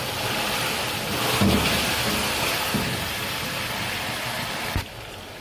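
Chicken and peas sizzling as they fry in an aluminium pot, stirred now and then with a wooden spatula. A sharp click comes about four and a half seconds in, after which the sizzle is quieter.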